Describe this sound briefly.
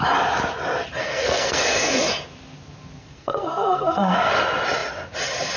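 A woman breathing hard through an open mouth in a series of long, hissing breaths, with sniffs and a short vocal whimper, to cool a mouth burning from an extremely hot chili chip.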